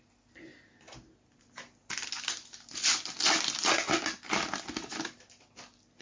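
Foil trading-card packet being torn open and crinkled: a few faint clicks of cards being handled, then crinkling and tearing from about two seconds in until shortly before the end.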